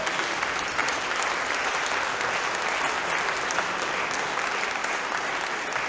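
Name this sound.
applause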